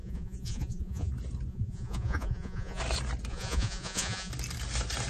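A person chewing a mouthful of food close to the microphone, over a steady low hum. From about two and a half seconds in, a paper napkin rustles as the hands are wiped.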